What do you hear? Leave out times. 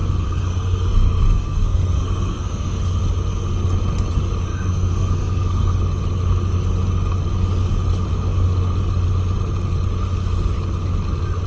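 Steady low rumble of wind buffeting the microphone while cycling.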